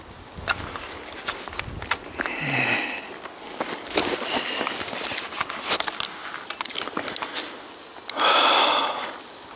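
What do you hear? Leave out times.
Footsteps on rocky ground and heavy breathing from a hiker winded by a steep climb.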